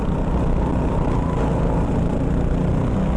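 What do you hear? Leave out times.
Honda 390cc four-stroke kart engine running at racing speed, heard from the driver's seat.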